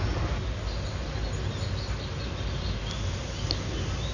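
Steady low background rumble with faint bird chirps and a few light clicks.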